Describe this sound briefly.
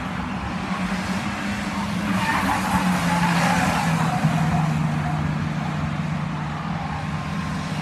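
Stock car engines running as the cars lap the oval.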